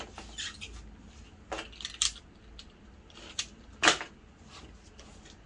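A string of sharp clicks and knocks, the loudest about three and a half seconds in, as lengths of black picture-frame moulding are handled and pressed into place around a large mounted board.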